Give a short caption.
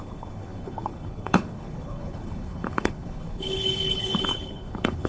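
Small clay pots being chewed close to the microphone, with a few sharp crunches.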